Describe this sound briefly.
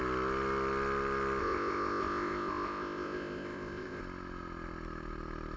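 Snow bike (a dirt bike fitted with a track-and-ski kit) running at high revs through deep snow, its pitch wavering with the throttle.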